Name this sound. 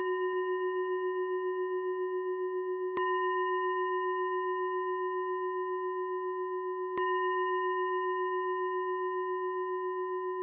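singing bowl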